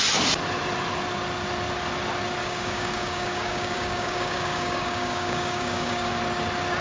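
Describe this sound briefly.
Commuter train cabin.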